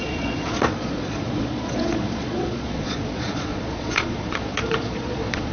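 Sharp clicks and light knocks of a stand fan motor's metal housing being handled and fitted together: one loud click about a second in, then a cluster of smaller clicks between about four and five and a half seconds.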